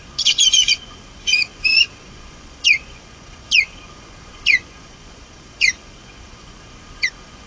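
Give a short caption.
Osprey calling.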